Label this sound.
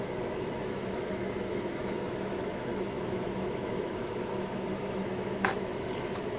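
fan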